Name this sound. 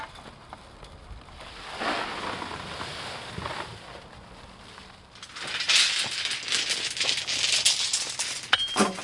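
power tool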